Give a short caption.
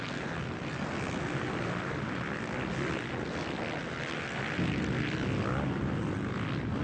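Several off-road motorcycle engines revving as they race across sand, a continuous buzz that swells and eases as the bikes pass.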